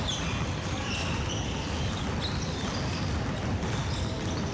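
Basketball game ambience in a gymnasium: a steady noisy din with short high squeaks, like sneakers on the hardwood court, and a basketball bouncing.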